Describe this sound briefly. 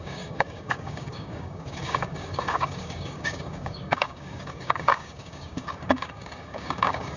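Dry red dirt chunks being crushed and crumbled by hand over a plastic basin of red dirt powder: irregular gritty crunches and crackles as pieces break off and fall into the powder.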